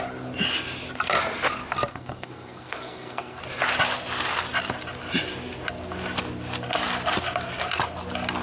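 Scattered sharp clicks, creaks and scrapes as steel trellis wire is levered tight with a 2x4 board against a wooden post, the wire and wood rubbing and shifting under the strain. The loudest click comes about a second in.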